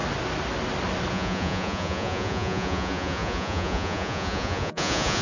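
Steady, even rush of water from a waterfall and rocky stream, broken by a momentary dropout a little after four and a half seconds in.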